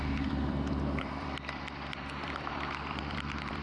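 Heavy rain, with drops landing close by as sharp, irregular ticks, over the steady hum of an engine running.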